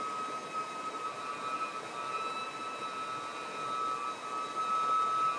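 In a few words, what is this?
saxophone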